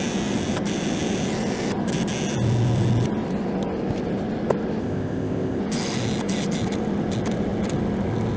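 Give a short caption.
Small rotary tool with a diamond bit running steadily, grinding a cross slot into a stripped screw head so it can be twisted out.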